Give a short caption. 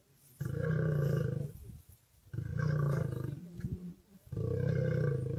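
Male East African lion roaring in a steady series.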